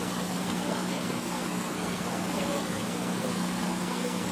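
Boat engine running steadily, a constant low hum over an even hiss.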